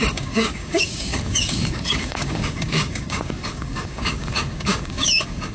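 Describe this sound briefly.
A dog panting, with a few short whines, over the low rumble and frequent knocks of a car moving slowly along a rough dirt road.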